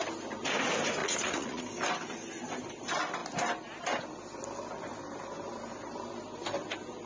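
JCB 3DX backhoe loader's diesel engine running steadily while a bucketful of earth is tipped into a steel tractor trolley: a rush of falling soil about half a second in, then several sharp knocks over the following seconds.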